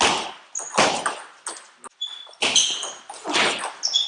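Table tennis rally: the celluloid ball clicking sharply off bats and table about twice a second, each hit echoing in a large sports hall, with short high squeaks of shoes on the hall floor.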